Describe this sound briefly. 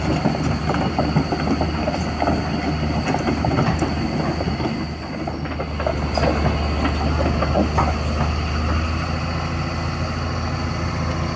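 Doosan DX225LCA crawler excavator travelling on its steel tracks: a dense, irregular clanking and clicking of track links over the steady running of its diesel engine.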